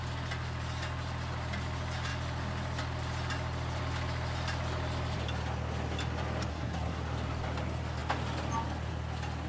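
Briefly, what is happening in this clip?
Vintage farm tractor engine running steadily while it pulls and powers a small square hay baler.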